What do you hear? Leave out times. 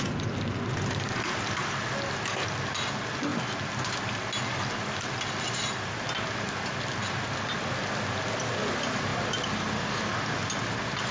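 Rice cakes sizzling as they pan-fry on a steel flat-top griddle. Metal spatulas click and scrape against the plate many times, at irregular intervals.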